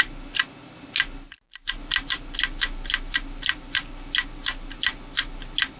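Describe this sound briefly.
Zeal Clickiez 40g mechanical keyboard switches in an FR4 plate and aluminium case, one key pressed over and over, each press a sharp click-clack. It starts with a few faint presses of a bare linear switch with no keycap.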